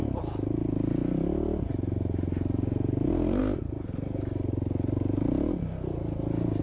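Kawasaki KFX450R quad's single-cylinder four-stroke engine under way, revving up and backing off about every two seconds as the throttle is worked, with a brief rising rev before a drop near the middle.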